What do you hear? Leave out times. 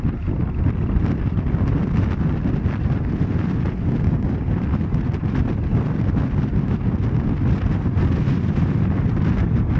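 Steady road and wind noise from a vehicle moving at highway speed, with wind buffeting the phone's microphone at the window.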